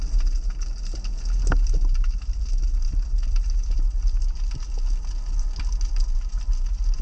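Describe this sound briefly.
Muffled underwater rumble picked up by a camera held under water, with scattered sharp clicks and crackles.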